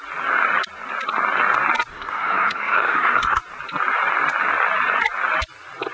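Heavy downpour of rain: a steady hiss that swells and drops back every second or two, with scattered sharp ticks of drops striking close by.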